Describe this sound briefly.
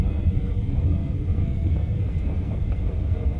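Steady low rumble of an Airbus A320 heard from inside the passenger cabin on final approach, the engines and airflow over the extended flaps blending into an even drone with a faint steady hum on top.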